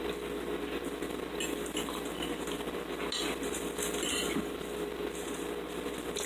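Metal forks clinking and scraping on china dinner plates while eating: scattered light taps, with a couple of louder scrapes near the end.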